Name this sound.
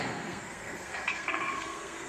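metal clanking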